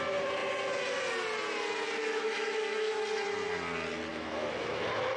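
Several 600cc-class racing sport bikes running at high revs as they pass one after another. Their engine notes drop in pitch about a second in and climb again near the end.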